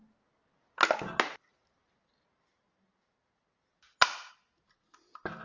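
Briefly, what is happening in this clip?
Plastic Mercedes-Benz wheel center cap being pressed into an alloy wheel's center bore: a series of sharp clicks and snaps, some in quick clusters, as its clips are pushed in and seat.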